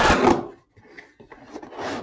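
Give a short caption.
Cardboard shipping box and its packing material being handled.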